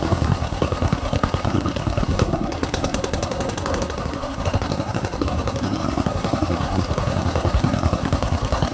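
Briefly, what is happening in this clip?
1949 John Deere Model M tractor's vertical two-cylinder gasoline engine running steadily while the tractor is driven slowly over gravel, with a rapid, even beat of exhaust pulses.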